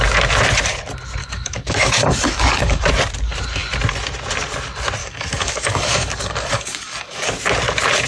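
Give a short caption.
Sheets of paper being handled and stacked, rustling and crinkling in irregular bursts.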